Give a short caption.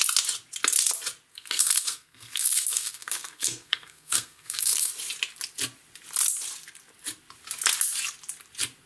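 Neon purple clear-based slime, mixed with glitter and small beads, being stretched, folded and pressed by hand.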